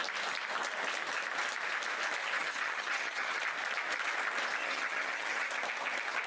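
Guests seated around a dinner table applauding: many hands clapping in a dense, steady patter that ends a speech.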